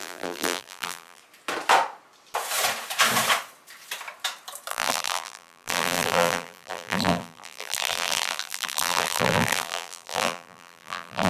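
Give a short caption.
Kitchen handling sounds: plastic food packaging and containers rustling and crinkling in irregular bursts, with short knocks and clatter of items being picked up and set down.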